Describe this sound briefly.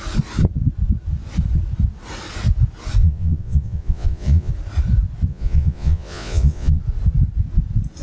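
Irregular low thuds and rubbing noise close to the microphone.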